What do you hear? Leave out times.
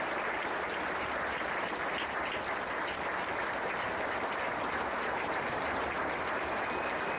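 A large audience applauding steadily in a standing ovation, a dense, sustained clapping that holds level throughout.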